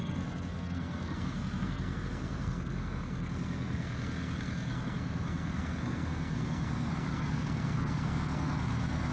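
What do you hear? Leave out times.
A yellow Piper Cub light aircraft's engine and propeller running at taxi power.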